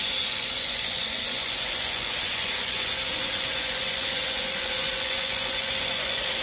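C6151 lathe running steadily, a constant hiss and hum with a faint steady whine through it.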